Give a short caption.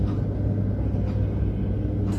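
Low, steady hum of room tone, with a few faint, short clicks scattered through it.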